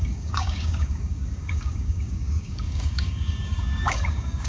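Water dripping and splashing off a wet cast net as it is gathered up out of a pond, in a handful of short splashes, over a steady low rumble.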